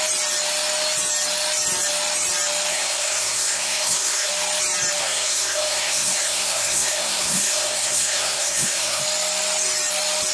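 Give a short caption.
Electric angle grinder with a sanding disc running steadily against carved wood, its motor whine holding one constant pitch over the gritty hiss of the disc scouring the wood.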